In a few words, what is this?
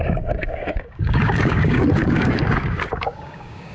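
water sloshing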